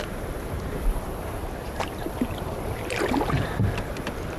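Canoe paddle sounds: a sharp click just after the start, a small knock about two seconds in, and a cluster of knocks and low splashy thuds between three and four seconds in, over steady faint river water.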